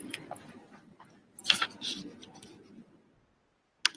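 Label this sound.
click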